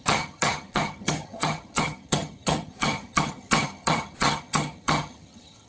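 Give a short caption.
Cleaver chopping raw frog meat and fat on a round wooden chopping board. A few scattered chops come first.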